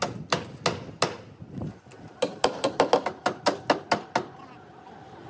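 Hand hammer blows on the staircase formwork: a run of about six evenly spaced strikes, a short pause, then a quicker run of about ten, stopping about four and a half seconds in.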